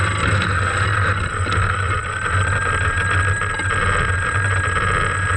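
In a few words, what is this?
drone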